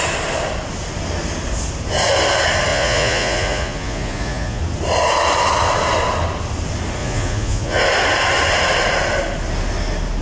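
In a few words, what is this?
breathing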